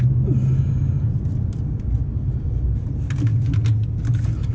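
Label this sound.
cables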